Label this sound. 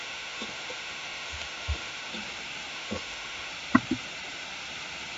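computer mouse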